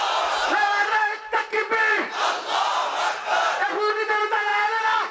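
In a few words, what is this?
crowd chanting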